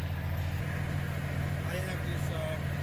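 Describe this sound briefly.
Semi truck's diesel engine idling steadily close by, a constant low drone.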